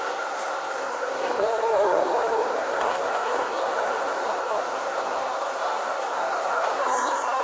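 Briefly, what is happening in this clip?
Small birds give short, high chirps scattered through a steady wash of outdoor background noise that has a faint steady tone in it.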